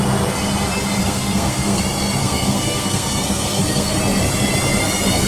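LOGIK front-loading washing machine in its intermediate spin: the motor whines steadily with a low hum as the drum spins, slowly growing a little louder.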